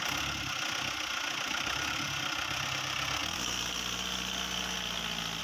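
Mahindra Arjun 555 DI tractor's diesel engine running steadily, its note changing about two-thirds of the way through.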